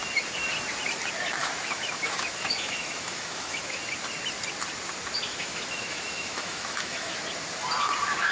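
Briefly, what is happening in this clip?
Young chickens peeping softly in short high chirps.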